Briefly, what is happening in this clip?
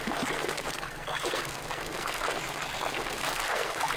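Water splashing and trickling in irregular surges.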